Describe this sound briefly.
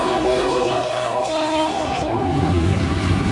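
BNSF GE C44-9W diesel locomotive's multi-chime air horn sounding the grade-crossing signal, long, long, short, long, the last blast held longest.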